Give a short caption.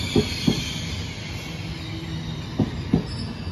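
Intercity train of UIC-Z coaches rolling slowly into the platform: wheels clacking over rail joints with squealing.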